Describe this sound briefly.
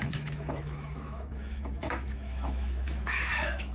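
Metal chopsticks clicking and scraping against a pan and plates while people eat, with brief mouth sounds and a steady low hum underneath.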